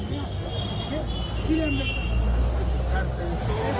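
Men's voices talking in an outdoor crowd over a steady low rumble that swells in the second half.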